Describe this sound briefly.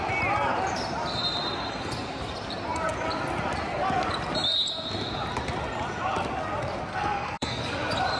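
A basketball game on a hardwood court in a large, echoing gym: a ball being dribbled, shoes squeaking in short high chirps, and players and spectators calling out.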